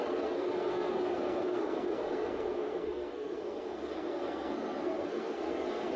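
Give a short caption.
Recorded sea-storm soundscape.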